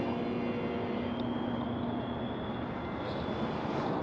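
Steady city street background: a hum of distant traffic, with a faint low hum that fades out a little over a second in.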